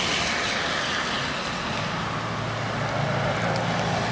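Background traffic: a steady hiss, joined about two seconds in by a low engine hum.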